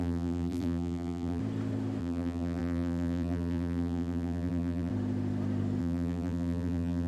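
Motor boat engine running steadily under way, one even drone at a constant pitch.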